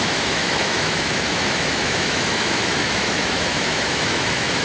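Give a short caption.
A tall waterfall's steady, unbroken rush of falling water.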